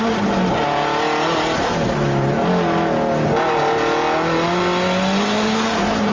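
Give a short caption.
Fiat Coupé Turbo race car's engine driven hard, heard from inside the stripped-out cabin: the revs climb and drop again and again as the driver accelerates, brakes and shifts between the slalom gates.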